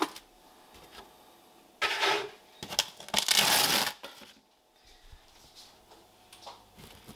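Close-up handling noise: a single sharp click just after the start, then two loud bursts of rustling and rubbing close to the microphone, about two and three and a half seconds in.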